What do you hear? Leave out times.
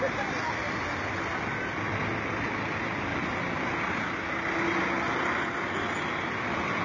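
Loud, steady street din of minibus engines and a crowd of many voices talking and calling at once.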